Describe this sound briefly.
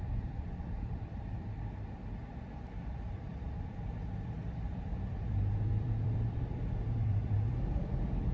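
Cabin noise of a 2022 Chevrolet Tahoe RST on the road: a steady low rumble of tyres and its 5.3-litre V8, with little wind noise.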